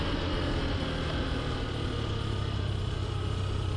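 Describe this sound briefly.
Motorcycle engine running over steady wind rush on the microphone while riding downhill through tight bends.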